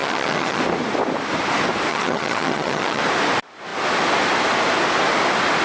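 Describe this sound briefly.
Large waterfall running: a steady, loud rush of falling water.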